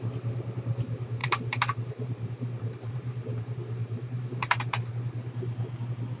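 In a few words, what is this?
computer mouse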